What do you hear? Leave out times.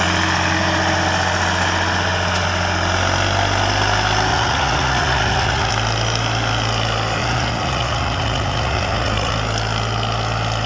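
Powertrac tractor's diesel engine running steadily under load, pulling a disc harrow through wet soil.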